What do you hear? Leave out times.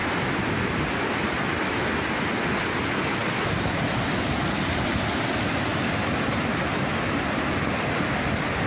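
River water rushing and splashing over boulders in small cascades: a steady, loud rush of white water.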